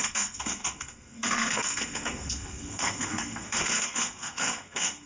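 Crockery and cutlery clattering in an irregular run of sharp clinks and knocks as a plate is picked out at the kitchen sink.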